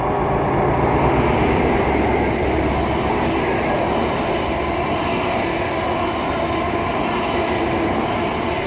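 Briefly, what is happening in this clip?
An InterCity 125 HST with Class 43 diesel power cars passes through the station at speed.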